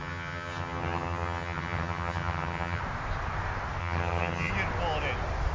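Steady low outdoor background noise, with faint distant voices from about four and a half seconds in.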